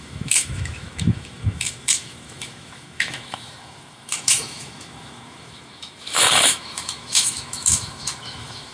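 Blue crabs being cleaned with a knife over a plastic bucket: a scatter of cracks, snaps and clicks as shells are broken off, the loudest a short crunch about six seconds in.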